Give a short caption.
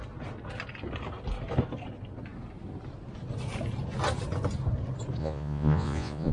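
Scattered clicks and knocks of a round wire crab pot being handled at a boat's gunwale.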